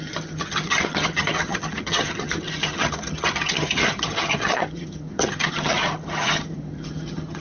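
Bubble wrap and plastic packaging crinkling and rustling as they are pulled off a power cord by hand. The handling is dense for about five seconds, then comes in shorter bursts and fades.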